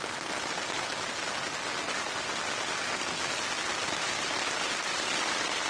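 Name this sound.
rain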